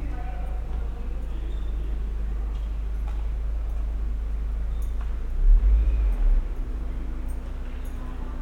berlin: friedelstraße - the city, the country & me: night traffic
same procedure as every day
the city, the country & me: june 15, 2012